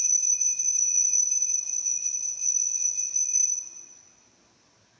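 Altar bells shaken continuously, making a steady high-pitched ringing with rapid strikes of the clapper. They are rung as the signal for the elevation of the host after the consecration. The ringing stops about three and a half seconds in and dies away.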